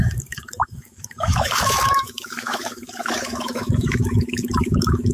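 Shallow muddy water splashing and sloshing in irregular bursts as someone wades through it. A low steady hum comes in about halfway.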